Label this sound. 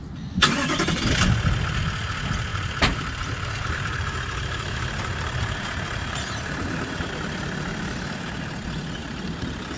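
car engine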